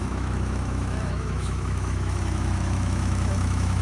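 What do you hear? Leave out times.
1944 Federal articulated truck's engine running as the truck drives slowly, heard from inside the cab.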